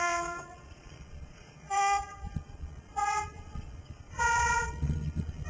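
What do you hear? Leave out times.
A jazz horn playing a phrase of six separate notes.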